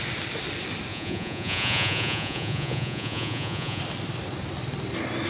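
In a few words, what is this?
grilling meat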